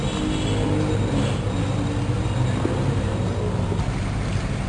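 Steady low outdoor background rumble, with faint short tones in the first couple of seconds.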